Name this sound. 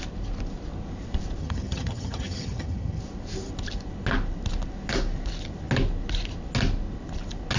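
clicking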